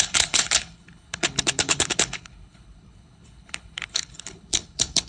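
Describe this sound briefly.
Plastic candy tubes and a gum bottle handled and opened, with caps clicking and small coated chocolate candies and gum pellets rattling out into a hand.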